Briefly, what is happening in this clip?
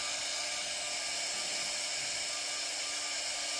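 Handheld electric power tool running continuously as it works along a large timber beam: a steady high motor whine over a rushing noise.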